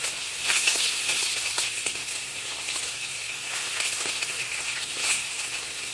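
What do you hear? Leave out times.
Food frying in a hot pan: a steady crackling hiss with irregular louder pops, over a faint low hum.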